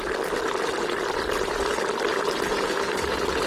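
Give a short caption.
Pork curry simmering in a large aluminium pot, a steady bubbling hiss with a few sharp crackles.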